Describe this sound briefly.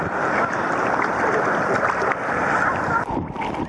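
Sea surf washing and churning around a camera held right at the water's surface.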